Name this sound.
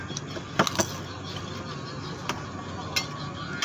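cutlery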